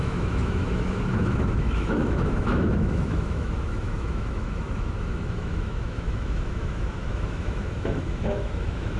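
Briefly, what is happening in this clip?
Large bus's diesel engine running low and steady as it drives up the ferry's steel loading ramp, with loud metallic clanks as the wheels cross the ramp plates.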